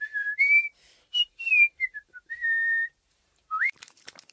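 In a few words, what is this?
whistling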